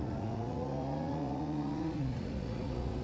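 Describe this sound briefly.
Honda CBR sport motorcycle's engine heard from the saddle.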